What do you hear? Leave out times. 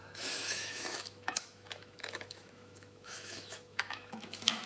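Cooked lobster being pulled apart by hand: the shell cracks and tears in sharp crunches and clicks, mixed with chewing.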